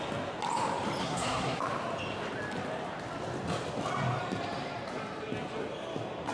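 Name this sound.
pickleball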